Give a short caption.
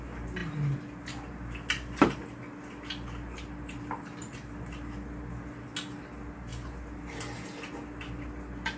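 Metal spoons clinking and scraping against ceramic soup bowls as two people eat, a scatter of small clicks with a few sharper ones.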